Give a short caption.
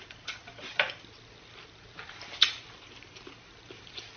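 Close-up mouth sounds of eating pho.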